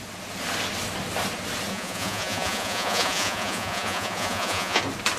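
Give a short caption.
Dried beans pouring from a plastic bag into a plastic tub.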